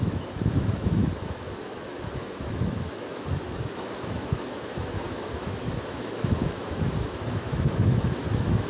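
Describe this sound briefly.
Low, uneven rumble of moving air buffeting the microphone, rising and falling in gusts, with a steady fan-like hum beneath it.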